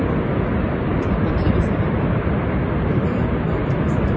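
Niagara Falls' cascading water making a steady, deep rushing noise with no breaks.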